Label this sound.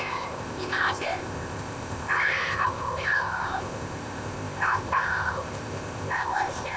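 female voices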